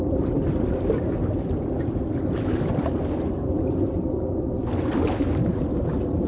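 Water heard from at or just under the surface: a steady, muffled, low churning with the higher sounds cut away. About three-quarters of the way through it opens up into brighter water sloshing.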